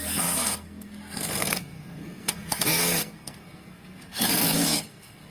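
Cordless drill driving screws into a table frame: the motor runs steadily, stops about a second in, then fires in several short bursts, the last one near the end the loudest, with light clicks in between.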